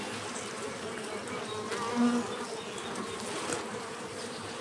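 Honey bees buzzing steadily around an open hive as a frame crowded with bees is lifted out. One buzz swells briefly louder about halfway through.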